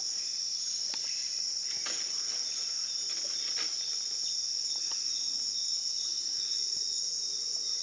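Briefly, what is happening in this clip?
Dense insect chorus in rainforest: a steady, high-pitched shrill that never lets up.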